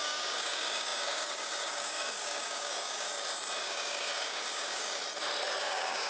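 Makita miter saw starting with a rising whine, running at speed while its blade cuts a small piece of primed molding, then released and winding down with a falling whine from about five seconds in.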